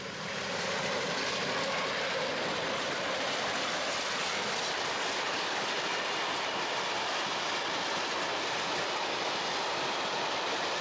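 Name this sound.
freight train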